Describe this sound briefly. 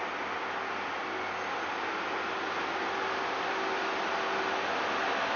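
On-track rail engineering machine running as it moves slowly along the track.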